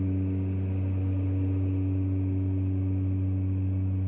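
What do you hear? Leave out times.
Turboprop airliner's engine and propeller droning steadily in cruise, heard inside the cabin.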